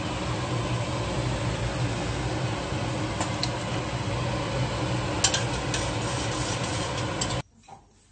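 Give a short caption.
Metal kitchen tongs clicking and tapping against a ceramic dish of cooked asparagus, over a steady kitchen hum.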